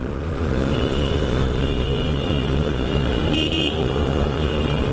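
Steady wind and road rumble of a motorcycle riding through city traffic, with vehicle horns honking: a held horn tone from about a second in until about three seconds, then a short, sharper honk.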